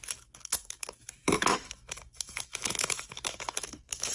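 Scissors snipping open a foil trading-card pack, then the crinkly foil wrapper crackling and rustling as the cards are pulled out, in a run of sharp crackles with two denser bursts.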